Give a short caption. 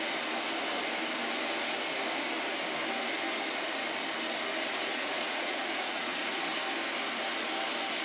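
Steady, even rushing noise with no distinct events, from a film clip's soundtrack played over a lecture hall's speakers.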